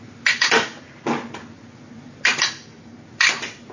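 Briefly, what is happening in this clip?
Magnum 12 Nite Fighter rubber band gun firing a round of rubber bands.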